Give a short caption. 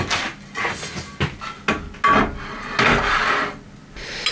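Aluminium extrusion and CNC gantry parts being handled and fitted: irregular metal knocks, clicks and short scrapes.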